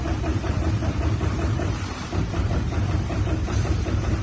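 TRUMPF TruPunch 5000 CNC turret punch press punching sheet metal: a rapid, even run of strokes, several a second, over the machine's steady running noise.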